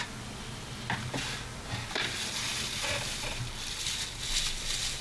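Packaging being handled as the bubble-wrapped camera body is lifted out of its cardboard box: a few light clicks and taps of cardboard and plastic, then soft rustling of the plastic wrap near the end.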